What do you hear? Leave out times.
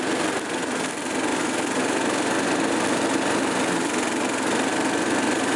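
Murray riding lawnmower's engine running steadily at working speed while the mower cuts grass, heard from the driver's seat. The sound is an even drone with no breaks or stalls.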